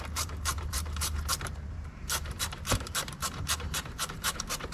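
Hand ratchet clicking rapidly, about six clicks a second with a short pause near two seconds, as the bolts behind the Toyota Prado 150 steering wheel are tightened to hold the airbag module back in place.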